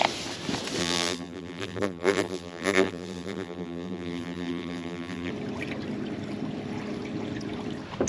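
Knocks and rustling from fishing gear handled on a pontoon boat's deck, then a steady low hum that sets in about two and a half seconds in and stops shortly before the end.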